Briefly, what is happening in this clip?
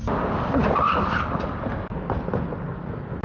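Street traffic noise from cars passing, picked up on a handheld phone microphone.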